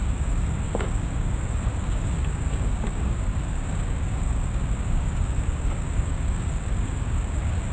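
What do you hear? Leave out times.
A steady high-pitched insect chorus drones over a constant low rumble.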